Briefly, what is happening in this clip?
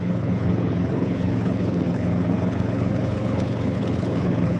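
Stiga Tornado 398 ride-on mower's ST 450 petrol engine running steadily as the tractor drives over a leaf-covered track, its cutting deck sweeping up fallen leaves.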